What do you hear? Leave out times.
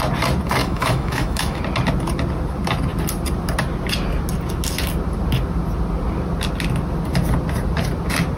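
Irregular light clicks and taps of fingers, tiny screws and small parts on an opened tablet's plastic frame and circuit board, with screws set down on a hard tabletop. The clicks come in quick clusters over a faint steady room hum.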